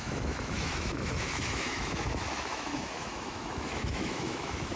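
Small waves breaking and washing up onto the sand, with wind buffeting the microphone.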